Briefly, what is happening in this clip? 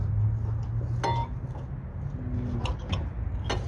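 Cutlery clinking and scraping on plates as steak is cut with knives and forks. There are a few sharp clinks.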